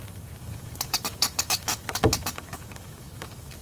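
Plastic Heinz ketchup squeeze bottle sputtering: a quick run of about a dozen short squirts and splutters as sauce and air spurt from the nozzle, lasting about a second and a half.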